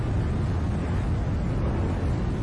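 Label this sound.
rumble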